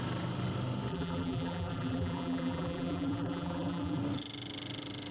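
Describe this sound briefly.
Bench disc sander running with its dust suction on, a steady machine drone with a slowly rising motor tone.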